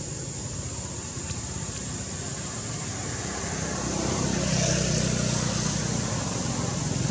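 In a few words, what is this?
engine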